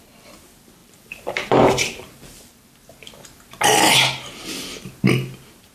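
A man's throaty, disgusted vocal outbursts, three harsh blurts with the second the loudest, his reaction to the taste of the sea-salt water he has just drunk.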